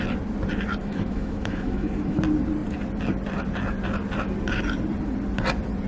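A spoon stirring and scraping a thick paste of spiced ground fenugreek and black honey in a glass bowl: faint, irregular scraping strokes with a few light clicks.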